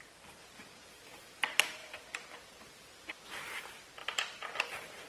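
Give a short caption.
Scattered light metallic clicks and taps from a motorcycle's front brake caliper being handled and seated over the disc while its bolt holes are lined up.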